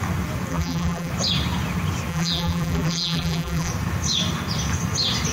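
Small birds chirping repeatedly, short high chirps that fall in pitch, about one a second, over a low steady hum.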